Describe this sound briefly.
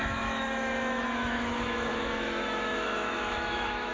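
Radio-controlled scale model helicopter's engine running at high speed in flight, a continuous whine whose pitch drifts slowly up and down as the model manoeuvres.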